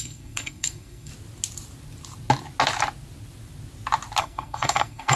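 Long fingernails clicking and tapping against a plastic blister tray and plastic gel tubes while a tube is picked out: scattered sharp clicks, a few at first and then a cluster near the middle, growing denser in the last two seconds.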